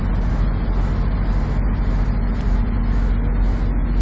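Diesel engine of a Peterbilt semi truck idling close by: a steady low rumble.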